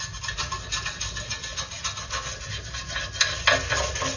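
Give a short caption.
A brush scrubbing wet decarbonizer around the inside of an exhaust tip: faint, irregular rubbing and scratching strokes as the product is worked into the carbon deposits.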